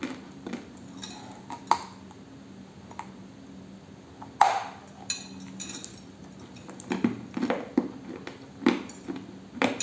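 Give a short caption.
Biting and chewing a dry white mineral lump.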